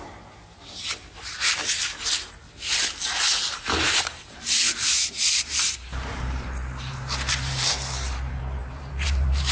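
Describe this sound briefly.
A rusty steel axe head is handled and scraped on a wooden worktable.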